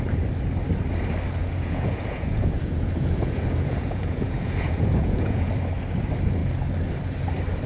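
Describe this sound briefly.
Yamaha 70 hp outboard motor running steadily at trolling speed, about 1,200 RPM, under the sound of choppy water against a small boat's hull and wind on the microphone.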